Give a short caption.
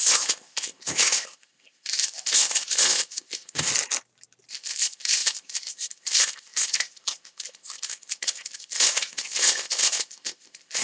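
Foil trading-card pack wrappers being torn open and crinkled by hand, in a dozen or so separate crackling bursts with short pauses between.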